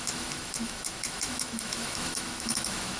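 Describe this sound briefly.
Fingernails tapping on a glass candle jar.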